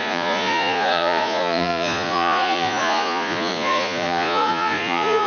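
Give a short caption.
Basketball game in a school gym: a ball bouncing on the hardwood floor amid players' and spectators' voices.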